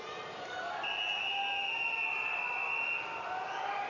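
A referee's whistle sounding one long, steady blast of a little over two seconds, starting about a second in, over crowd and voice noise in the pool hall. In swimming the long whistle is the signal for swimmers to step onto the starting blocks.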